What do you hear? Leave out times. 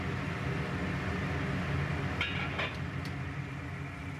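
Steady hum and simmer of a stainless steel pan of chili sauce cooking on a glass-top hob.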